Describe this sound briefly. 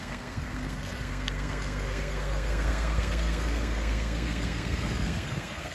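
Off-road 4x4's engine running under load as it pushes through wet monsoon mud, with a steady hiss over it.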